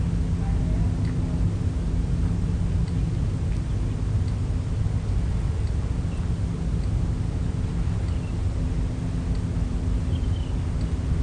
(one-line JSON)
{"title": "白坑村, Huxi Township - Small fishing port", "date": "2014-10-21 16:12:00", "description": "Small fishing port, Aircraft flying through\nZoom H2n MS+XY", "latitude": "23.59", "longitude": "119.66", "altitude": "5", "timezone": "Asia/Taipei"}